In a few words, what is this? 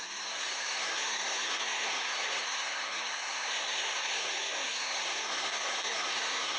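waves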